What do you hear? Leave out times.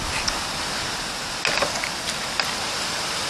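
Sharp metallic clicks and clinks of a socket wrench on an extension bar loosening the crankcase cover bolts on a Zontes Tiger 125cc motorcycle engine.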